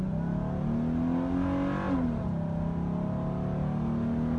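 2014 Chevy Silverado's V6 pulling under acceleration through a K&N cold air intake, heard from inside the cab. The engine note rises, drops sharply at an upshift about two seconds in, then climbs again.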